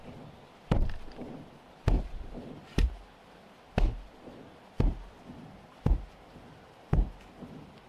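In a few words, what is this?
hand tamper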